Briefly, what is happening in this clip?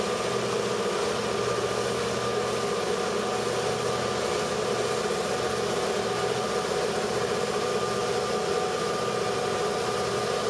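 EMD GP38 diesel-electric locomotives with V16 two-stroke engines working hard at crawling speed up a steep grade: a loud, unbroken engine drone with a steady whine held over it.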